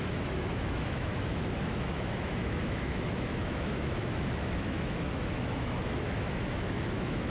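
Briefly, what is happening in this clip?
Steady rush of wind and engine-and-propeller drone from a Cirrus SR22 in cruise flight, picked up by a microphone on the outside of the aircraft.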